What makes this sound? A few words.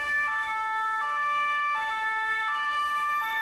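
police siren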